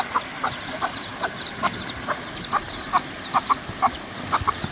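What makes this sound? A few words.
chicken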